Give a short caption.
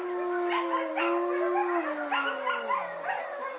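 A pack of wolves howling in chorus.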